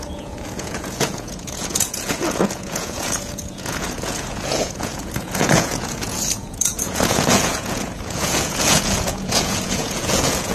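Thin clear plastic packaging bag crinkling and rustling as hands pull it off a fabric backpack, with a few sharp, louder crackles around the middle.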